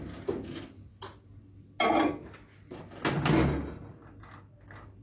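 Clunks of a glass bowl being handled and a Panasonic convection microwave oven's door being shut, the loudest and deepest clunk about three and a half seconds in, followed by a few faint ticks.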